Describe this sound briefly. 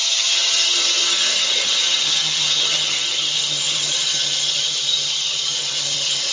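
Angle grinder with a thin cutoff wheel cutting through 1/8-inch steel square tube: a continuous high-pitched grinding screech.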